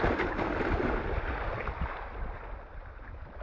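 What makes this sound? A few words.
water splashing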